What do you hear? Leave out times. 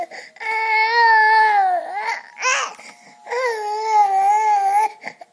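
Infant crying and whining in frustration at a toy: a string of short, wavering wails with brief gaps.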